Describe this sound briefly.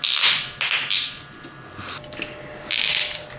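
Metal shoemaker's pincers working tacks in a leather boot upper on the last: a few scattered sharp clicks and snaps.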